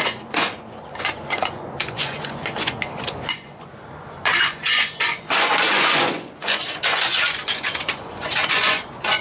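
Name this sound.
scrap aluminum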